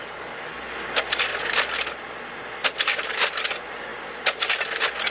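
Three short runs of rapid, clattering clicks, each lasting about a second, over a steady hiss.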